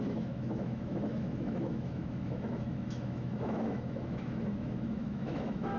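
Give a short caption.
A Senseki-Tohoku Line HB-E210 series hybrid diesel train running, heard from inside, with a steady low drone and the wheels clicking over rail joints.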